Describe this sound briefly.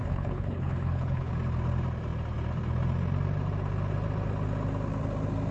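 Tractor diesel engine working under load.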